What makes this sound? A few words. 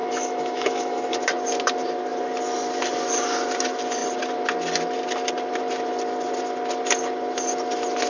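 hand tools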